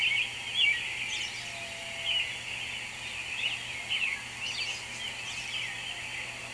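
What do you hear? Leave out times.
A morning chorus of many birds singing at once: a continuous dense stream of short, overlapping high chirps.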